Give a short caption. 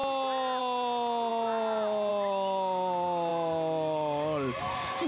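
A Spanish-language football commentator's drawn-out 'gooool' goal call.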